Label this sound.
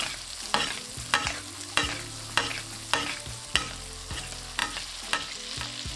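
frying pan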